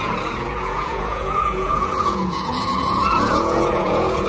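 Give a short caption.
A car drifting sideways with its tyres squealing in a long, wavering screech. Its engine revs rise and fall underneath.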